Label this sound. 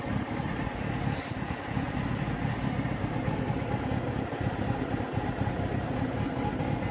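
motorcycle engine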